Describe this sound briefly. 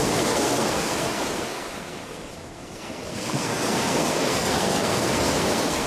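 Ocean surf.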